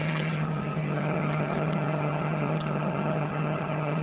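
Steady drone of pump-room machinery: electric pumps running with a constant low hum and a rushing noise over it, with a few light clicks.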